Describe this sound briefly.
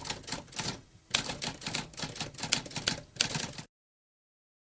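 Typewriter keys being typed in a fast run of clicks.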